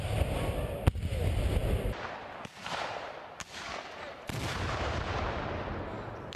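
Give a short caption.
Muzzle-loading field cannons firing.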